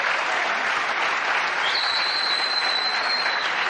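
Theatre audience applauding steadily. A thin, high whistle joins about two seconds in and holds for most of the rest.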